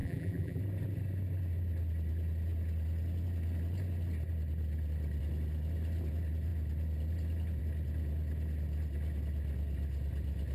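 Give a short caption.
Race car's 355 crate small-block V8 running loud and steady.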